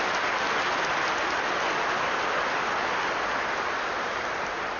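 A large congregation applauding in a vast church nave, a dense steady clapping that begins to die away near the end.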